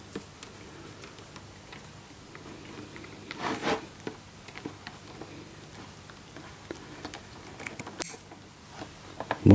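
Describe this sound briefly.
Handling noise of cables and plastic connectors.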